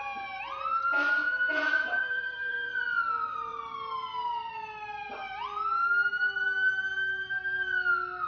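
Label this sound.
siren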